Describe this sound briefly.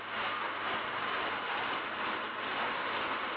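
Locomotive erecting-shop din.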